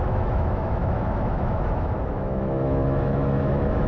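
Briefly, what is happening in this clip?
Lambretta scooter engine running under way, its note rising and falling with road speed, over heavy wind buffeting on the microphone.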